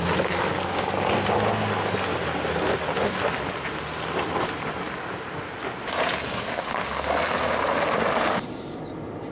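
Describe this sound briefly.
Mercedes GLE crawling over loose gravel, its tyres crunching with the engine running low underneath.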